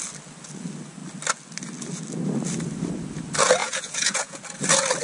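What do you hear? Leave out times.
Hand-cranked ice auger drilling through lake ice: the blades grind and scrape steadily as it is turned.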